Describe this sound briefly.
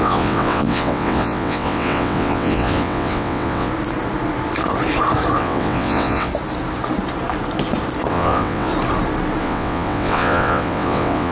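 Close-miked chewing and mouth sounds from eating breakfast food, with many sharp clicks and taps scattered through.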